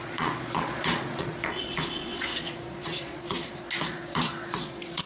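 Steel spoon scraping and clinking against the inside of a small stainless-steel bowl while stirring grated jaggery into oil, in quick repeated strokes, two to three a second.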